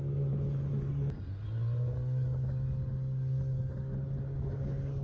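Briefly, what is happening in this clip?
Outboard motor pushing an inflatable boat at speed, a loud steady engine note.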